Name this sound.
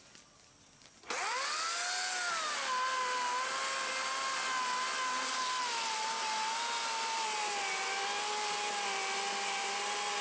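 chainsaw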